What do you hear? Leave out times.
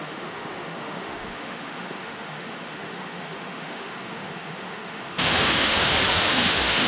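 Small waterfall pouring onto rocks.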